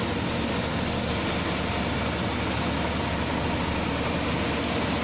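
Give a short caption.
A heavy engine or machine running steadily.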